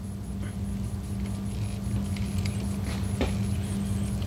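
Steady low hum with a shifting low rumble from a handheld camera being moved and refocused, and a few light clicks and taps, the sharpest about three and a half seconds in.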